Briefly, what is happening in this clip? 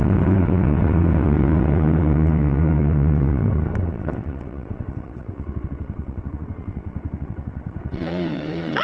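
Motorcycle engine running steadily under throttle.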